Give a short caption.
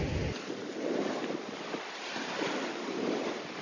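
Loud sea waves breaking and surging against a rocky shore, the surf swelling and falling away again and again.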